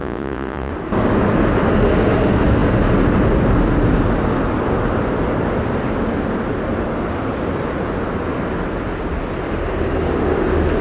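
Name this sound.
ambient noise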